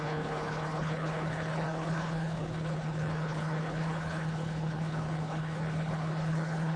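Race-prepared Volkswagen Fusca (Beetle) with a VW AP engine, heard from inside its stripped cockpit, running hard at steady, nearly constant revs under load, over road and wind noise.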